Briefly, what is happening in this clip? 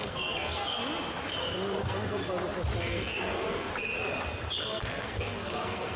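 Table tennis balls clicking off bats and the table in quick rallies, many short sharp ticks, with more ball bounces from neighbouring tables, echoing in a large sports hall.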